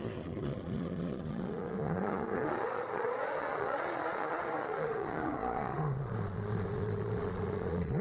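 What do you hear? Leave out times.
Supercar engines revving hard, the pitch rising and falling in a series of sweeps.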